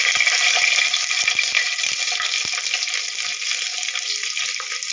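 Whole garlic cloves sizzling and crackling in hot oil with cumin seeds and whole spices, the sizzle gradually fading.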